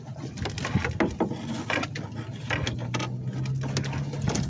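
Irregular clicks, knocks and rustling as a fishing net is handled against the side of a small boat, over a low steady hum that grows stronger about three seconds in.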